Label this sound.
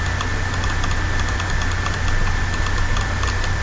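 computer mouse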